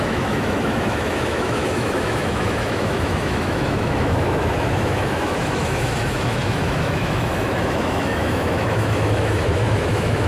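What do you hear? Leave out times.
Double-stack intermodal well cars of a fast CSX freight train rolling past at speed: steady, loud noise of steel wheels on rail.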